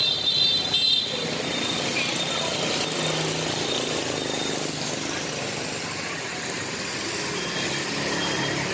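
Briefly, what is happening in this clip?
Steady road traffic noise from passing vehicles.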